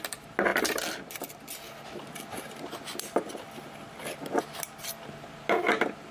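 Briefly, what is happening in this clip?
A small brass lighter being handled and worked on: irregular metallic clicks, taps and scrapes as its parts and a stick knock against it, in uneven clusters with a few louder clatters.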